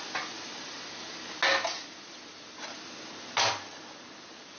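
A metal kadhai being handled on a gas stove: a small click at the start, then two loud metallic clanks about two seconds apart as the pan is lifted and set down on the burner grate.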